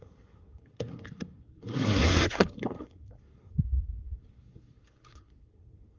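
A toy car clattering, then a splash and rushing water for about a second, one and a half seconds in. A dull thump follows about three and a half seconds in.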